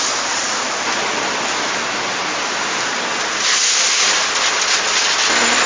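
Hot oil in a deep fryer sizzling around a batch of twisted doughnuts. A steady, quieter hiss gets louder and brighter a little over halfway through.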